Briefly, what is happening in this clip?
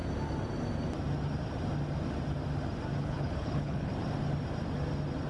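Steady low, throbbing drone of boat engines under the loud rush of churning water, spray and wind as a river passenger launch runs at speed through rough water.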